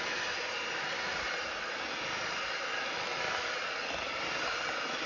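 Electric hand mixer running at a steady speed, its beaters whirring through muffin batter in a bowl.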